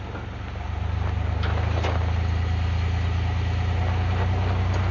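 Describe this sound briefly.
Off-road vehicle's engine running while driving over a trail, with a deep rumble.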